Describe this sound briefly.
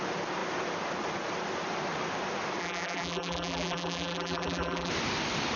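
Mountain stream rushing over small cascades between boulders: a steady rush of white water, close by.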